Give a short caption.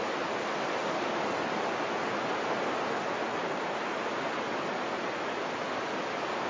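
Low surf breaking and washing up a flat sandy beach: a steady rush of waves that swells slightly now and then.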